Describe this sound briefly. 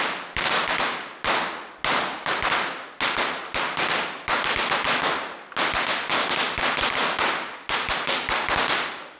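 A long string of firecrackers going off in rapid crackling volleys.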